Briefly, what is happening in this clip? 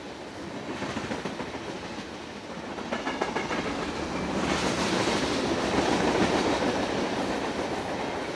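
Long freight train of tank cars and covered hoppers rolling past at speed, steel wheels clacking over the rail joints in a steady patter. The noise swells and eases several times as cars go by.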